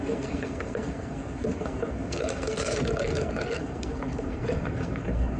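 Metal whisk working in a glass bowl of eggs while hot milk mixture is ladled in to temper them: faint, irregular light clicks and taps.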